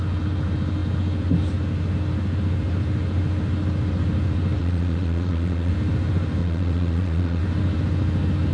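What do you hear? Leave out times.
Steady low hum of room noise picked up by a webcam microphone, growing gradually louder.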